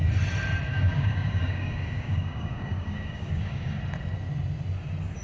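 Toronto Rocket subway train pulling out of the station, a low rumble that fades steadily as it leaves.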